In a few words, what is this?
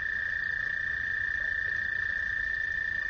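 frogs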